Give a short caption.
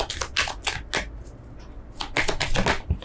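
Oracle cards being shuffled and handled: quick runs of sharp papery clicks.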